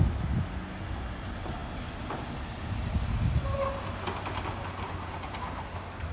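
City street traffic: cars and a van passing close by at low speed, a low engine and tyre rumble that swells right at the start and again about three seconds in.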